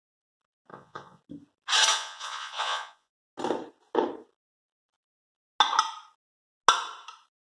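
Metal pressure-cooker parts, the lid and a perforated separator plate, clinking and knocking against each other and the box as they are handled. There are about half a dozen separate clanks with a brief metallic ring, and a longer clatter about one and a half seconds in.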